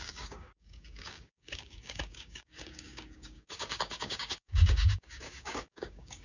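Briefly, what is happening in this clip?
Hook knife scooping wood out of a carved spoon's bowl: a string of short, irregular scraping cuts.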